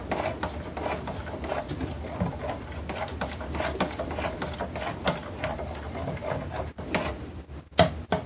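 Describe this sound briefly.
A stirrer ticking rapidly against the side of a plastic beaker as a cloudy lye solution is mixed by hand.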